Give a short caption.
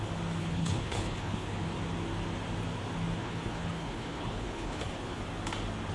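Steady room hum and hiss, with a few faint, short clicks as a small screwdriver works the screws of a laptop's hard drive bay and the parts are handled.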